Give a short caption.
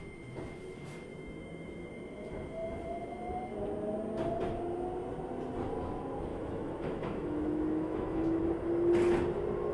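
Keikyu New 1000 series electric train pulling away from a station, heard from inside the car.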